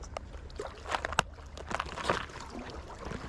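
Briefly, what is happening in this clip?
Wind rumbling on the microphone over water washing against rocks.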